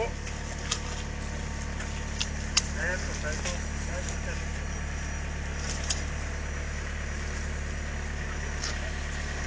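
An engine running steadily at idle, with a constant low hum that does not change in pitch, and faint voices in the background.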